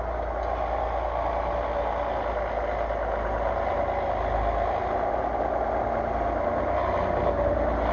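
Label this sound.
truck engine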